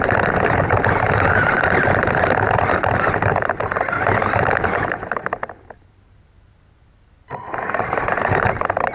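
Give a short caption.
Himoto 1:10 RC truck driving through brush and over grass, heard close up from on board: its drivetrain running, with grass and twigs rattling against the body shell.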